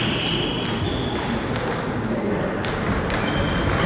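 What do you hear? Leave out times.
Table tennis rally: a plastic ball clicking off the bats and pinging off the table, several hits with short ringing tones, in a large sports hall.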